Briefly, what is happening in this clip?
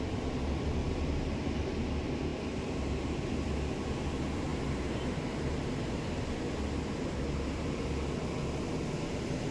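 Steady low rumble of an Ashok Leyland BS VI diesel sleeper coach, heard from inside its passenger cabin.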